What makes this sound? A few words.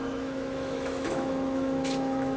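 machine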